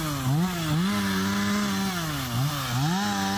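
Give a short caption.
Husqvarna 365 two-stroke chainsaw running at high revs while cutting into a tree trunk. Its engine note keeps dipping and climbing back up.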